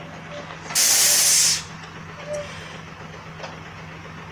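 A short, loud hiss of compressed air escapes from the truck-and-trailer air brake hose at the drawbar coupling about a second in, fading out after under a second. A truck engine hums faintly in the background.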